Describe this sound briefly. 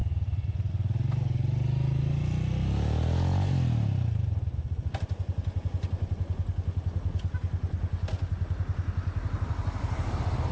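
Motorcycle engine heard from the saddle as the bike is ridden.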